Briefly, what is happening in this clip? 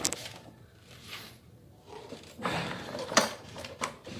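Handling noise as the engine unit of a Honda UMR435T backpack brush cutter is set onto its backpack frame and fitted: scattered knocks and clicks of plastic and metal parts.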